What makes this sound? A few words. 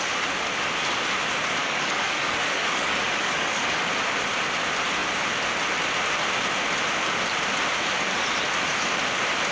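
rain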